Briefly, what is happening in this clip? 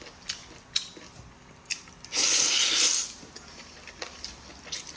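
Slurping wide flat noodles from a bowl.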